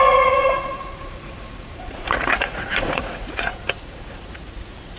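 A beagle's bay: one long, slightly falling howl of about a second, the voice of a hound running a rabbit. Then a quick run of sharp clicks and snaps, about eight of them over a second and a half.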